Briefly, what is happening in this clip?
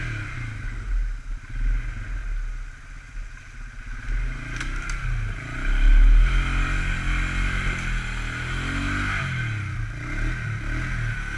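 Polaris 335 ATV's single-cylinder four-stroke engine running under way, its pitch rising and falling as the throttle is opened and eased off. There are occasional louder knocks and rattles as the quad rides over rough ground.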